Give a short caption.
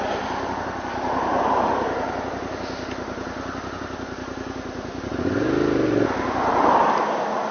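Adventure motorcycle engine under way.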